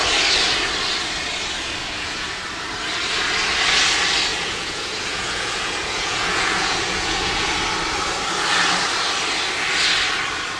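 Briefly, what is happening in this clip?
GWR 1500-class pannier tank locomotive 1501 working a passenger train under steam.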